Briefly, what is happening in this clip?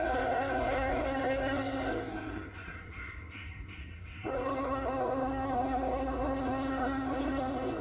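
Canadian National freight train's locomotive horn sounding the grade-crossing signal.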